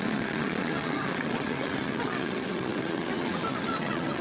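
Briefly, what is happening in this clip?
Motorcycle engine running steadily at an even pitch.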